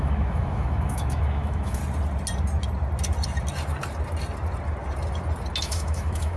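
Light metallic clinks and scrapes of barbed wire being wrapped and twisted with pliers on a steel fence wire strainer, scattered through, over a steady low rumble.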